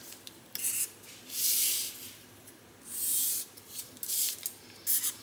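A Sharpie marker drawn along a wooden ruler across paper in two strokes, about one and a half and three seconds in, with a few light taps of the ruler and pen around them.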